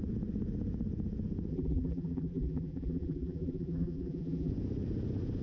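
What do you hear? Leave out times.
Ka-52 attack helicopter's rotor and engine noise heard in flight: a loud, steady, dense rumble whose tone shifts abruptly at several cuts.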